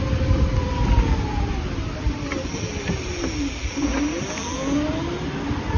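A motor vehicle's engine running unseen, its pitch falling steadily for about four seconds and then rising again.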